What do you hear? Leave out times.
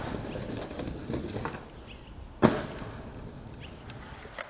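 Skateboard wheels rolling on pavement with sharp clacks of the board hitting the ground.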